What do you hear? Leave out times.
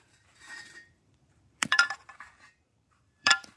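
Stones knocking and clinking against a steel car wheel rim as they are lifted off it by hand. It is a series of about a dozen separate sharp knocks, irregularly spaced.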